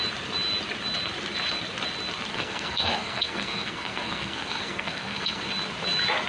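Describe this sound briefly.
Battered tempeh frying in hot oil in a wok: a faint steady sizzle with scattered sharp crackles.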